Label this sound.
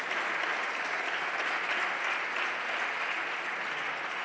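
applause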